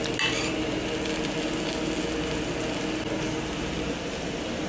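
A single sharp clink of a metal spoon against a bowl about half a second in, then a faint, steady kitchen hum with a light hiss under it.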